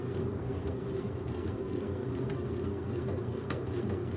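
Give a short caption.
Washing machine running: a steady hum with a low rumble and faint scattered ticks.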